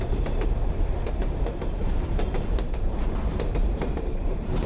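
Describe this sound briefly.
Covered freight wagons (boxcars) of a long freight train rolling past close by: a steady rumble of steel wheels on rail with rapid clacks of wheels over rail joints and rattling car bodies.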